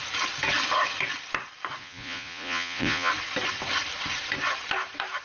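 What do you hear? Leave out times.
Chicken pieces and freshly added spice paste sizzling in a nonstick frying pan while a plastic spatula stirs and scrapes through them, with frequent sharp taps of the spatula against the pan.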